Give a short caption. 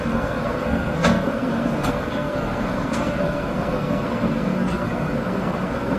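Steady low mechanical hum.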